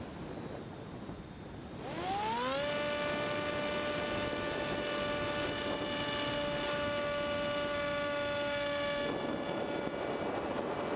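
Electric motor and propeller of a Multiplex EasyStar model plane, heard on board. Throttle is opened about one and a half seconds in: a whine rises quickly in pitch, then holds steady. Near the end it eases off and wind rush over the airframe takes over.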